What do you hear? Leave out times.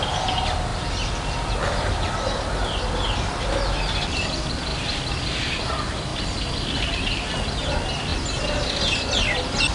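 Outdoor ambience of birds chirping and calling.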